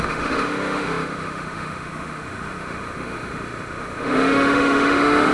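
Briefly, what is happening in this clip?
AJP trail motorcycle's single-cylinder engine riding along a dirt track, its pitch rising and falling as it revs and changes gear.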